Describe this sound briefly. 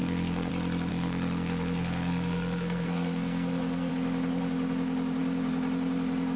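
Ferrari 458 Challenge's flat-plane-crank 4.5-litre V8 idling steadily, heard close at its twin exhaust tips.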